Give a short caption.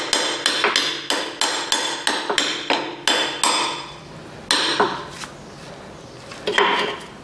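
Hammer tapping a metal drift to drive a new drive-shaft oil seal deeper into its bore in a Toyota transaxle case.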